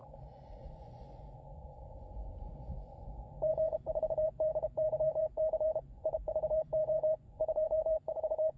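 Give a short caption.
Morse code (CW) received on an Elecraft K2 transceiver.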